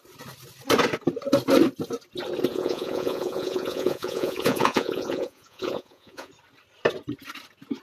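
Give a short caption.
Dishes being washed by hand in a stainless steel sink: a sponge scrubbing ceramic plates and steel pots, with frequent clinks and clatters of crockery and steel utensils knocking together, and some water splashing.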